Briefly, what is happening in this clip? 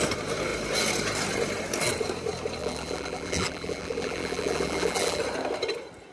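Riding down a long roller slide: the rollers spin and rattle steadily under the rider, with a buzzing hum and several sharp knocks along the way.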